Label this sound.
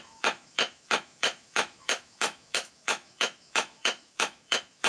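hammer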